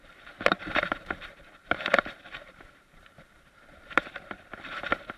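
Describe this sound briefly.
Mountain bike rolling fast over a rough dirt trail, its frame and parts rattling and clattering, with sharp irregular knocks over bumps.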